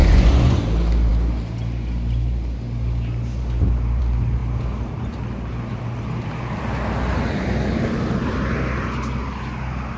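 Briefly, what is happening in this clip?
Road traffic passing close by.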